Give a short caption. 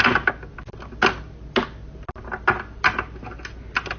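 Small plastic Littlest Pet Shop figures clicking and tapping against a plastic toy playhouse as they are set down and moved by hand: an irregular string of sharp clicks.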